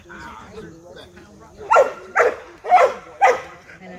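A young Airedale terrier barking four times in quick succession about halfway through, worked up during bite-work training, with low voices talking before the barks.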